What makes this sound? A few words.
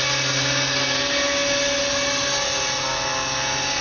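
RC helicopter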